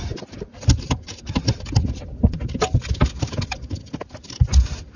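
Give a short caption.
Irregular small metallic clicks, taps and rattles of a screwdriver working out the screws of an old kitchen faucet's mounting bracket under the sink.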